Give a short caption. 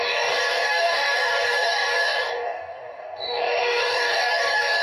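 Sound decoder in an Athearn Genesis P42 HO-scale model locomotive playing a modern P5A air-horn sound through its small speaker: two long chord blasts.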